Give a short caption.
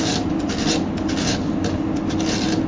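Chef's knife rapidly chopping fresh herbs on a cutting board.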